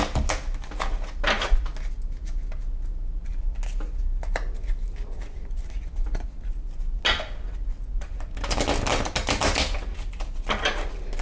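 A deck of oracle cards being shuffled by hand: bursts of quick papery card flicks and patters, with pauses between. The busiest, loudest burst comes about eight and a half to nine and a half seconds in.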